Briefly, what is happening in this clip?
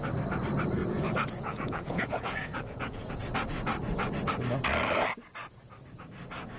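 A dog panting rapidly and steadily, with people talking at times.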